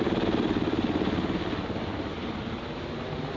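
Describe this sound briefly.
UH-60 Black Hawk helicopters' rotors and twin turboshaft engines running continuously.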